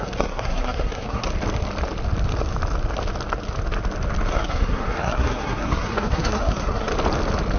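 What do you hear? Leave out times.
Scott Genius 720 Plus mountain bike descending a rocky trail: a continuous crunching rattle of tyres over stones and gravel, full of small knocks from the bike and heavy low rumble.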